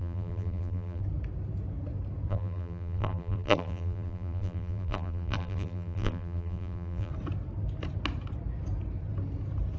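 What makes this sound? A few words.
handling noise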